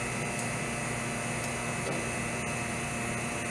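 Vacuum pump running steadily, a constant hum and hiss as it holds the lamination bags drawn down over a prosthetic socket layup. A few faint small ticks sound over it.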